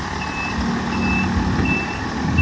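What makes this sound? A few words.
truck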